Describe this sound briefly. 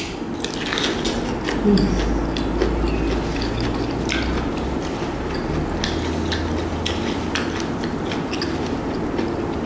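Close-up eating sounds: biting and chewing sauce-coated corn on the cob, with frequent short wet mouth clicks and smacks over a steady low hum.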